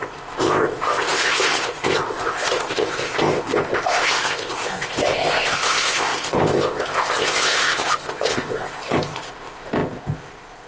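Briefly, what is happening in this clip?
Water splashing and pouring in a utility sink as a Westie puppy is rinsed.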